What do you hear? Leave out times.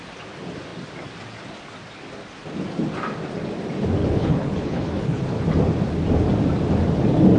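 Thunder from a close lightning strike.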